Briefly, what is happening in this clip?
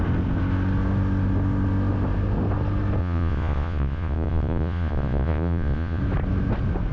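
Wind buffeting the microphone over a scooter's engine in moving traffic, with engine pitch slowly rising and falling as speed changes.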